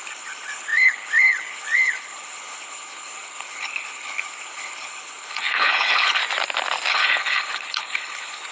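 A bird gives three short chirps about half a second apart. A few seconds later a Shimano Metanium baitcasting reel is cast: a sharp click, a couple of seconds of buzzing rattle as the spool pays out line, and another sharp click as it re-engages.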